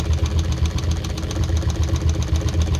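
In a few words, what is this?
sewing machine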